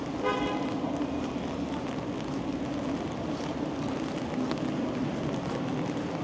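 Steady city street traffic noise, with a short car horn toot about half a second in.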